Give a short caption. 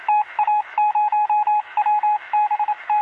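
Morse code: a single beeping tone keyed in short dots and longer dashes over a hiss of radio static, sounding as if heard through a radio receiver.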